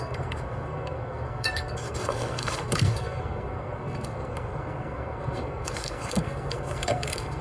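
A bowl knocking and clinking against a stainless-steel pot as chopped coriander root and sliced galangal are tipped into the water, with the sharpest clink about two and a half seconds in and another about six and a half seconds in, over a low steady hum.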